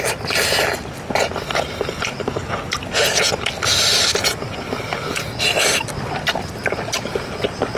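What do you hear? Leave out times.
Eating sounds: biting and chewing cooked water snake meat.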